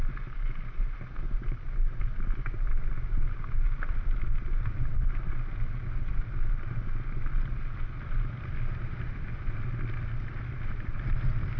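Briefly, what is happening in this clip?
Mountain bike rolling fast over a gravel track: steady tyre noise with scattered small ticks and clicks from stones, and wind rumbling on the handlebar-mounted microphone.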